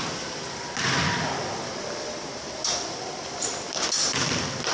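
Basketball hitting a hardwood gym floor, with a loud, echoing bang about a second in and another shortly before the three-second mark. Near the end comes a run of quick, sharp taps and squeaks as play moves on.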